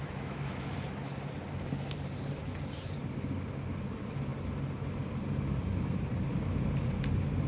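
Steady low mechanical hum, a little louder in the second half, with a few faint light clicks.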